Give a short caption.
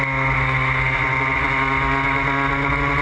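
Puch Maxi moped's single-cylinder two-stroke engine running steadily under way, with wind rumble on the microphone.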